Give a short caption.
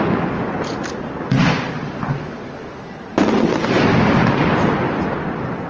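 Aerial fireworks shells bursting.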